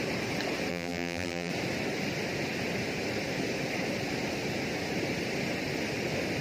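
Steady rush of flowing water at a dam, an even, unchanging hiss that breaks off briefly near the end.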